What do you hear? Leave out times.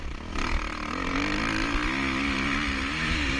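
Kawasaki KX450F four-stroke single-cylinder motocross engine under way on a dirt track, its pitch rising and falling again and again as the throttle is worked.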